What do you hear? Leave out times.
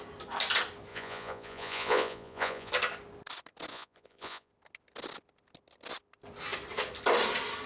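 Metal clattering and knocking as the sheet-metal back panel and chassis of a Peavey XR-1200 powered mixer are handled and taken off, in several separate bursts.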